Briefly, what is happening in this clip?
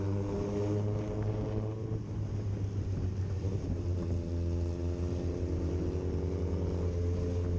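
Motorcycle engine running at highway speed, its revs rising and falling several times as the rider accelerates and changes gear, over a steady low wind rumble.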